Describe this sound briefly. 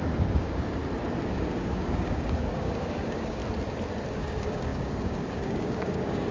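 Steady low mechanical rumble with a faint constant hum, under an even hiss of rain.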